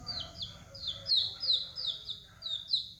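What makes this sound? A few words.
chick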